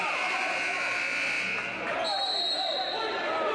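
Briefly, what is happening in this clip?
Live basketball play in a large gymnasium: a ball bouncing on the hardwood court over continuous voices of players and spectators.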